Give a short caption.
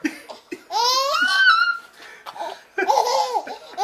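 A baby laughing hard in repeated high-pitched bursts.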